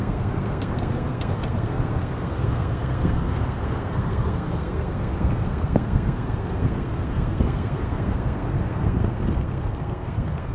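Steady rush of road traffic mixed with wind buffeting the microphone of a moving bicycle, heaviest in the low rumble, with no distinct single event.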